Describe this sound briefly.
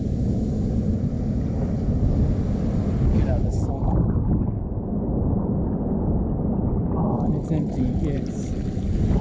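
Strong wind buffeting the microphone in a steady low rumble on a rocky seashore.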